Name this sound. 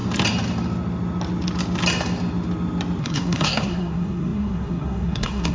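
coins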